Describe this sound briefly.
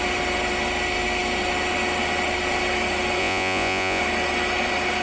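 DC TIG welding arc from a TIG torch on a MIG welder set to about 60 amps, running steadily as a hiss with a constant whine, broken by a few sharp pops. The arc is still hot enough to blow a hole through the two thin pieces being tacked.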